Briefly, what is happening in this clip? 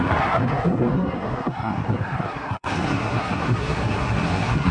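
Heavy wind buffeting the microphone over the steady noise of distant jet engines.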